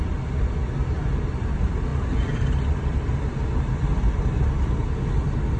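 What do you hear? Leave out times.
Car cabin noise while driving slowly on a wet road: a steady low rumble of road and engine.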